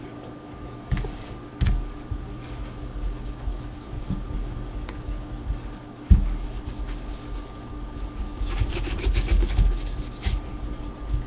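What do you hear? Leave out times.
Irregular rubbing on a leather boot during conditioning and polishing, with scattered light knocks of handling, over a faint steady hum.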